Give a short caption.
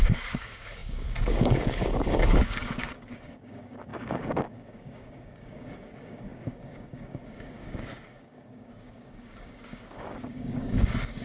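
Wind buffeting the microphone of a skier's camera on the way downhill, with skis scraping and hissing over groomed snow.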